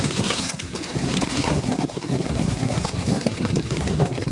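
Horse-drawn carriage pulled fast by a pair of horses over a rough forest track: a dense, loud rumble and rattle of the wheels and carriage, with the horses' hoofbeats mixed in.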